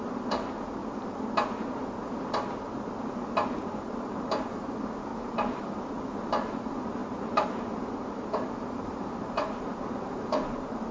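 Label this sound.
clock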